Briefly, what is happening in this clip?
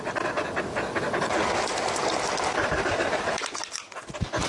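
A dog panting quickly, close to the microphone.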